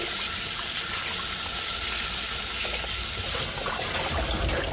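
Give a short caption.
Kitchen tap running steadily into a steel bowl in the sink while hands swish and rinse lettuce leaves.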